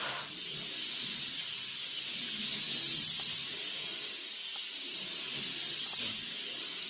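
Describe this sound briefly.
WLtoys K969 mini drift RC car running and sliding on a rubber mat: a high rushing noise of its small electric motor, gears and tyres.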